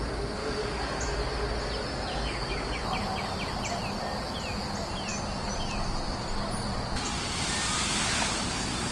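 Woodland ambience: a steady high insect drone with small birds chirping in quick repeated trills, and a short cluster of louder soft bumps a little past the middle.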